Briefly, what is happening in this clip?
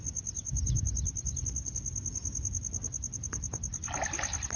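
Crickets trilling steadily, a faint, high, evenly pulsed chirping.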